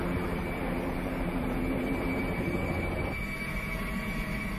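Helicopter in flight: steady engine and rotor noise with a constant high turbine whine. The deeper tones drop away a little past three seconds in, leaving a thinner steady noise.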